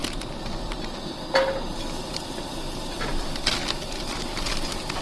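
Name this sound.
water tap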